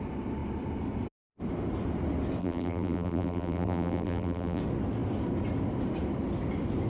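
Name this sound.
train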